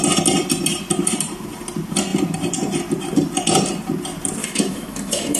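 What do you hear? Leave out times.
Stainless-steel push rods and screw-on tips of a paintless dent repair kit being handled: a couple of sharp metal clicks.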